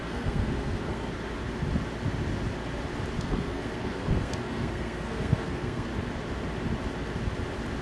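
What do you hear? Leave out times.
Steady background noise without speech: a low, fluttering rumble under an even hiss, like a fan or microphone noise.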